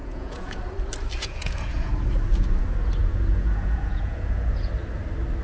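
Outdoor ambience dominated by a low rumble of wind and handling on the microphone, with a few faint clicks early on. A dove coos faintly near the end.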